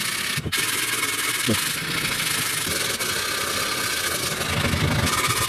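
Hand sanding of a wooden frame with a sanding sponge: a steady scratchy rubbing of abrasive on bare wood, with a brief break about half a second in.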